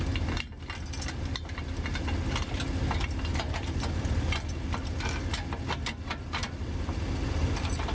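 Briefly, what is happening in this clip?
An engine idling steadily, with repeated metallic clinks, knocks and rattles of a tow chain being handled and hooked behind a truck's front wheel.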